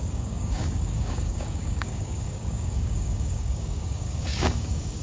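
Dry, spongy water oak punk wood being pulled apart by hand, giving a few faint soft crackles and then a louder tearing crackle about four and a half seconds in. Steady insect chirring and a low rumble lie underneath.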